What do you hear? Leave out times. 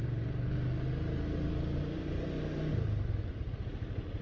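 Motorcycle engine running while riding, its pitch rising and falling several times as it speeds up and eases off.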